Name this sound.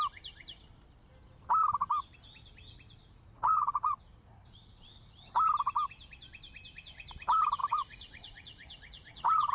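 dove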